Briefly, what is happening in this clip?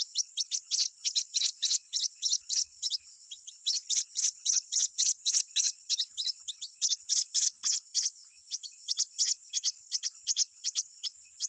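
White-breasted waterhen chicks calling for their parent.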